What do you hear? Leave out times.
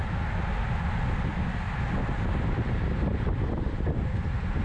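Steady wind rushing over a cyclist's camera microphone while riding at race speed.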